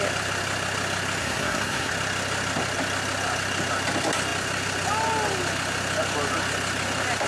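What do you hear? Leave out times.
Land Rover Discovery 2 Td5's five-cylinder turbodiesel idling steadily.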